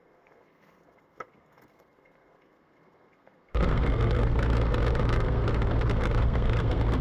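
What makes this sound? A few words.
car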